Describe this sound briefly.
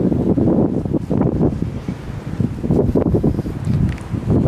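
Wind buffeting the camera's microphone.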